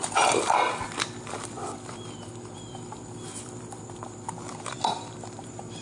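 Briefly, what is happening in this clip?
Old water pump off a 4.0 straight-six, its loose shaft bearing rattling and clicking as it is spun by hand; the play in the bearing is what let the weep-hole seal leak.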